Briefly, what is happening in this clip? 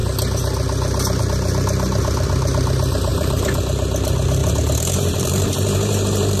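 Diesel engines of a tractor stuck in deep mud and a JCB backhoe loader running steadily.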